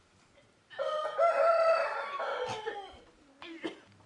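A rooster crowing once, a loud call of about two seconds that starts about a second in and drops in pitch at its end.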